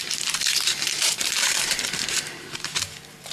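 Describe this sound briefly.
Foil Pokémon booster pack wrapper crinkling and tearing as it is opened.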